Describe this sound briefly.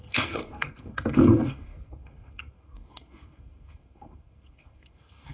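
Tall aluminium can of iced tea being handled.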